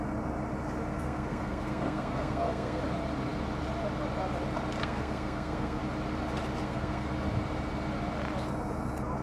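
Steady hum of an aerial ladder fire truck's engine running, with faint voices over it.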